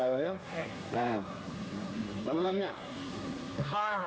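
Performers' voices over stage microphones: four short drawn-out vocal calls with a rising-then-falling pitch, about a second apart, over a steady low hum.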